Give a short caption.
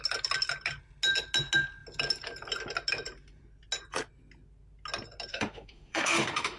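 A metal spoon stirring in drinking glasses, clinking against the glass.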